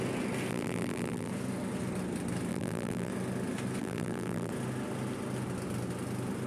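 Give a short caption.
Murray lawn mower's small engine running steadily under load while mowing and bagging leaves, with a light crackle of leaves and twigs going through the deck.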